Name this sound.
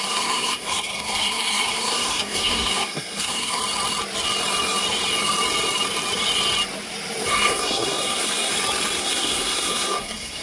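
die grinder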